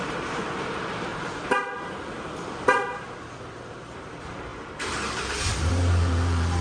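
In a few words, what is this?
car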